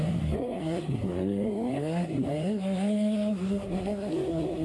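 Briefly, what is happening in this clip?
KTM 125 SX two-stroke motocross engine running hard, its pitch climbing and dropping again and again as the throttle is opened and closed.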